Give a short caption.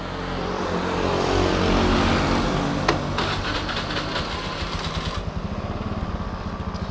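Small motor scooter engine running on a road.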